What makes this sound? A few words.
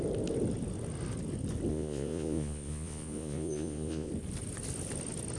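wind noise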